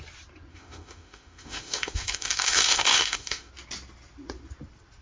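A 2023-24 Upper Deck MVP hockey card pack's wrapper being torn open: a crinkly rip lasting about two seconds and loudest about three seconds in, between faint rustles and small clicks.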